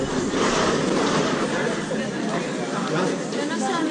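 Chatter of passers-by: several voices talking at once and overlapping, with no single clear speaker.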